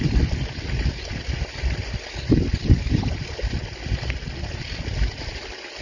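Wind buffeting the microphone: an uneven, gusting low rumble over a steady outdoor hiss.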